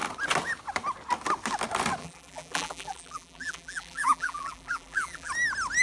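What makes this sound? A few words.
puppy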